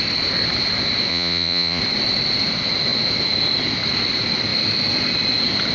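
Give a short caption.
Steady chorus of insects, a continuous high trilling that does not let up, over a low steady rumble.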